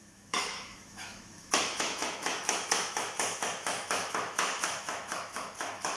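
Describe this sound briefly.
Kitchen knife chopping cucumber on a plastic cutting board.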